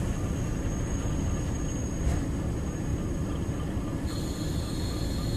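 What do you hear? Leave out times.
Running noise inside a KiHa 28 diesel railcar: the steady low rumble of the DMH17H straight-eight diesel engine and the wheels on the rails.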